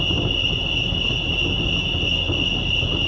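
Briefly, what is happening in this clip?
Crickets chirping in a steady, unbroken high trill with a fast pulse, over a faint low rumble.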